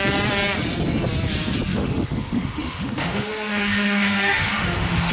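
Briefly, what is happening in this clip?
Two-stroke Yamaha F1ZR race motorcycle at full throttle on track, its engine note climbing through the revs and dropping back at each gear change, over and over.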